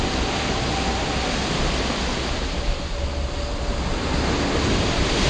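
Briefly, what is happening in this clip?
Steady wash of sea surf on a pebble shore, with wind rumbling on the microphone.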